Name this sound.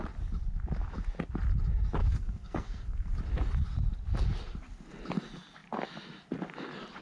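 footsteps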